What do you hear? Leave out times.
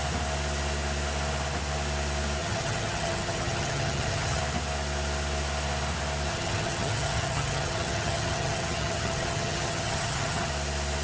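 Tormach PCNC 1100 CNC mill running steadily, its spindle giving a constant whine over a low hum, while a small tool mills a 4140 steel muzzle brake held in the 4th-axis chuck.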